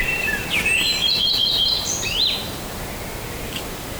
Sound effects > Natural elements and explosions
Summer evening Sweden
An evening atmosphere in the Swedish archipelago. Light wind in the trees. Several birds. Blackbird, Chaffinch and many other different birds. One bumblebee. No traffic
ambiance, birds, field-recording, forest, nature, Sweden, wind